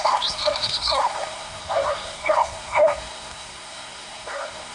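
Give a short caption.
Distant hare hounds baying in quick, overlapping yelps as they work the scent trail the hare left, with a few short lulls.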